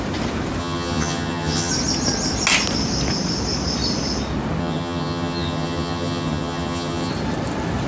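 Outdoor garden ambience: a high, rapid chirring trill lasts about three seconds from around one and a half seconds in, with a single sharp click about a third of the way through as the loudest sound, and a few faint short chirps afterwards.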